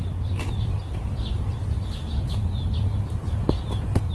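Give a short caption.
Small birds chirping over and over, short high calls, with a steady low hum underneath.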